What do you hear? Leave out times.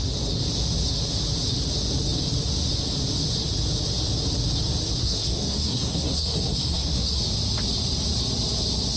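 Steady high-pitched chorus of insects, unbroken throughout, over a low steady rumble.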